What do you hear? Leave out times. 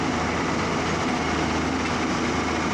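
Tata Hitachi crawler excavator digging broken rock: its diesel engine runs steadily under load while the bucket knocks and scrapes through the stone.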